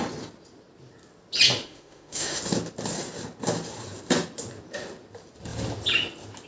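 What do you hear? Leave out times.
Budgerigars flapping and fluttering their wings in a wire cage, in short irregular bursts.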